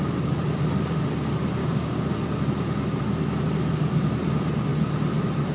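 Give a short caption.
Steady engine and tyre noise heard inside the cab of a 2007 Dodge four-wheel-drive truck driving on snow-covered roads.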